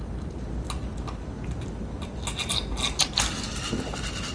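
Close-miked sips and swallows of a drink from a glass, then a quick run of wet lip and mouth smacks about three seconds in.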